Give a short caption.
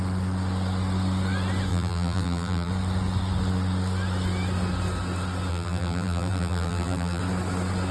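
EGO Select Cut XP 56-volt cordless electric lawnmower running while mowing grass: a steady electric motor and blade hum.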